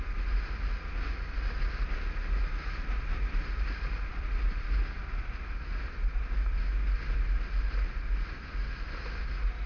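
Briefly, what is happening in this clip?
Motorcycle riding at road speed: heavy wind rumble on a helmet-mounted microphone, with the bike's engine running steadily underneath.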